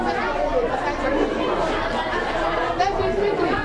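Voices talking in a classroom: speech with a background of chatter.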